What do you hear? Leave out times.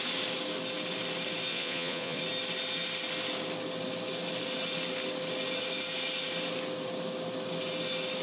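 Mill City 1 kg drum coffee roaster running, its motor and fan humming steadily over beans tumbling.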